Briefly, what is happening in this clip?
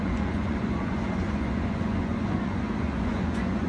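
Steady air-conditioning hum and low drone in the cabin of a parked Boeing 777-300ER, with a few faint clicks.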